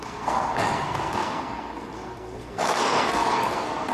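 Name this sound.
racquetball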